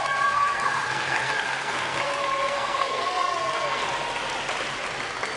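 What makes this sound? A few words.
applause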